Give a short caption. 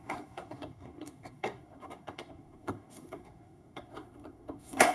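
Small metallic clicks and ticks from hand tools working a nut and ring terminal onto a golf cart battery terminal post, broken by a handful of louder sharp clacks.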